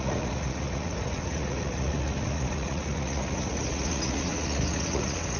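Fire engine's diesel engine running steadily at idle, a low steady rumble under a constant rushing noise, beside a burning building.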